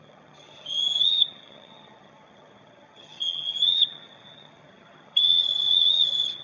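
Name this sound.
whistle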